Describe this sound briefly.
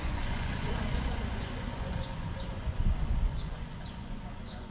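A van's engine running as it passes close by.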